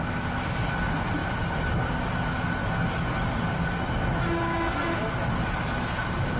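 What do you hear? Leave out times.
Interior running noise of an RA2 diesel railbus travelling at speed: a steady low rumble of engine and wheels on the rails, with a steady high whine held throughout.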